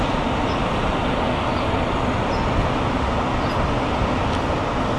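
Steady city street traffic noise, an even roar of buses and cars on the road below.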